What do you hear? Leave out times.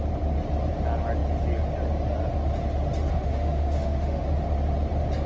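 Inside the cabin of a NABI 42-BRT transit bus under way: a steady engine and road rumble.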